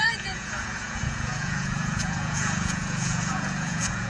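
A voice is heard briefly at the start. A steady low hum then runs under faint background sounds.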